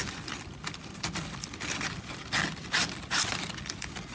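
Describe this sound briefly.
9 mm plastic strapping band crinkling and rustling as it is handled and threaded through the weave, with scattered sharp clicks and short scraping rustles.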